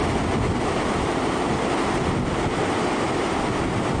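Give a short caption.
Whitewater rapids of a creek rushing loudly and steadily, a continuous churn of foaming water.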